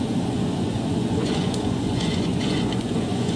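Slivered almonds, cashews, pistachios and chironji sizzling steadily as they fry in a non-stick frying pan, stirred with a silicone spatula. The nuts have turned golden brown and are ready to come off the heat.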